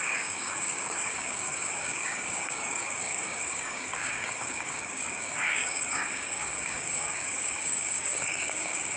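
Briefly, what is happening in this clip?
Crickets chirping steadily in the background as a continuous high-pitched trill, with a few faint ticks.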